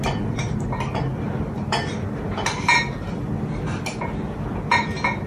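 A metal spoon knocking and scraping against a bowl as gram flour is spooned out: a string of irregular clinks, each with a short ring, the loudest about three seconds in and again near the end.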